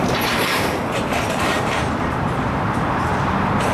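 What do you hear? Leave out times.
Road traffic: cars and trucks driving past on the road.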